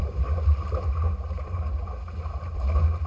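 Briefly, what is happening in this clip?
Water rushing and splashing past a small sailing trimaran's hulls as it moves under sail, with a low rumble of wind on the microphone that rises and falls throughout and is the loudest part.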